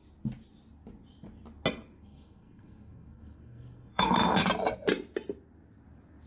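Ceramic dishes clinking in a short clatter of sharp strikes about four seconds in, after a couple of lighter taps.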